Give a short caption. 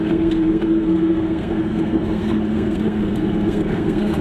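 Car engine droning steadily, heard from inside the cabin while driving.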